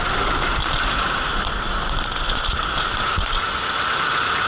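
Busy city street noise: steady traffic with vehicle engines running. A few short knocks are heard scattered through it.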